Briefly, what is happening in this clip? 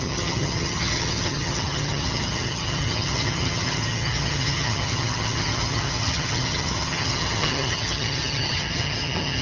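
Gas stove burner running under a stainless steel pan of water: a steady low rumble with a hiss over it.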